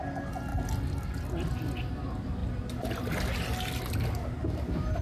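Running water over a steady low rumble on the microphone.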